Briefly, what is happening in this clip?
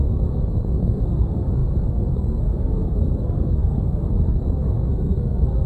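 Spaceship cockpit ambience: a steady deep rumble like brown noise, with faint high steady tones above it.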